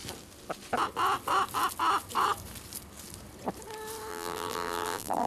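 Domestic chickens clucking: a quick run of about six clucks a second in, then a long drawn-out call that breaks into a louder, wavering cry near the end.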